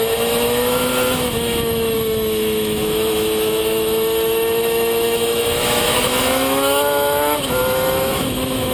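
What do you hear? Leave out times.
Kawasaki ZX-10R's inline-four engine heard from a camera mounted on the bike, ridden hard on a race track.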